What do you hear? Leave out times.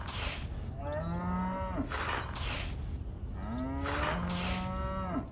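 Cow mooing.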